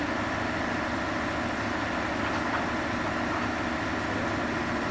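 An engine idling, a steady, unchanging drone.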